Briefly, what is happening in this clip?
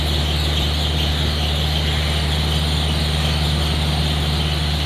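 Steady mechanical hum and whir of barn machinery.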